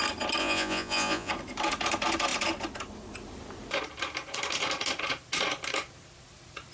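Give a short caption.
A ratchet clicking in three bursts of quick, even clicks as bolts are turned on an aluminium extrusion frame.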